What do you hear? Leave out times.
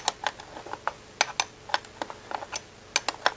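Irregular light metallic clicks of a wrench working the clutch cable adjuster on a Harley-Davidson Pan America, as the adjuster is turned in to slacken the clutch cable.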